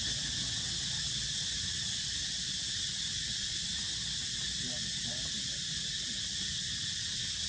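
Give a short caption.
Steady, high-pitched chorus of insects droning without a break.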